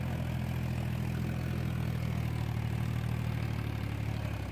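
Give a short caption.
Tractor's diesel engine running steadily as the tractor works through a flooded, muddy paddy field, heard close up from the driver's seat beside its upright exhaust.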